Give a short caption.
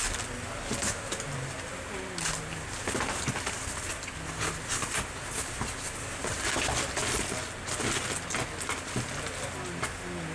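Pigeons cooing repeatedly in the background, in short low calls. Frequent sharp clicks and knocks of items being handled at a shop counter.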